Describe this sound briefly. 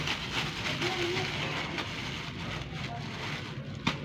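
Thin plastic bag of bait powder crinkling and rustling as its knotted neck is twisted and worked open by hand.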